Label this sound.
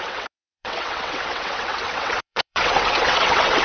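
running water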